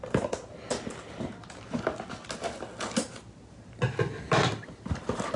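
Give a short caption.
Plastic shrink-wrap being torn off and crumpled and a cardboard blaster box of football trading cards opened.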